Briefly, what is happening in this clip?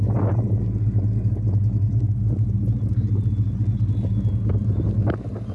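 Steady low drone of a 1968 Chevelle on the highway, heard from inside the cabin.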